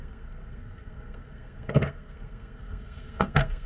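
Handling noises of a printed circuit board and small pliers on a tabletop: one sharp snap about two seconds in, then two quick knocks close together near the end, over a steady low hum.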